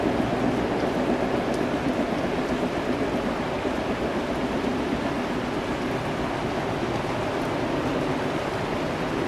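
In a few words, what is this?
rain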